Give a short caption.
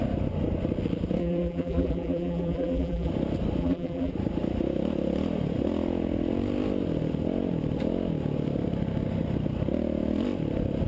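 Dirt bike engine revving up and down again and again as it is ridden along a rough dirt trail, with rattle and scrape from the bike underneath.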